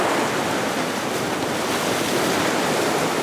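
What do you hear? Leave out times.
Choppy ocean surf washing and breaking, with wind blowing across the microphone.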